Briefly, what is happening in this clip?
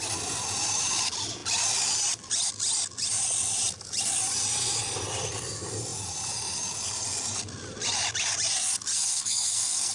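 Kyosho Ultima Pro RC buggy with a G-Force brushless motor driving on grass: a high electric motor whine with gear noise that rises and falls with the throttle.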